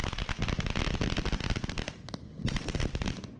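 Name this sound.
fireworks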